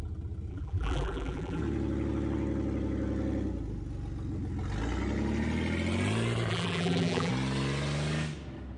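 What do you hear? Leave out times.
A 1996 GMC Sonoma pickup's straight-piped engine, its catalytic converters removed, runs with a steady low drone.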